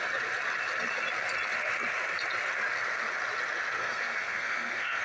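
Tofu and broccoli stir-fry sizzling in its sauce in the pan: a steady hiss with scattered small crackles.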